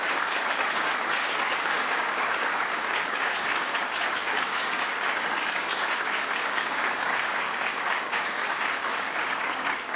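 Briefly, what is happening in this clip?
Audience applause, breaking out all at once and holding steady.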